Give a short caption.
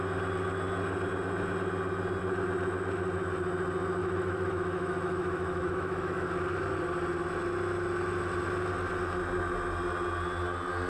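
DJI Phantom quadcopter's electric motors and propellers, heard from the GoPro riding on it.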